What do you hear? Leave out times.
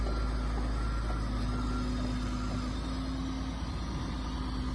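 Komatsu D85EX-15 crawler bulldozer running and driving.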